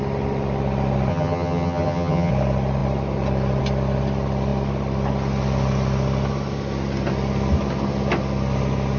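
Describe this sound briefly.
Diesel engine of a JCB backhoe loader running steadily as it digs soil with its bucket.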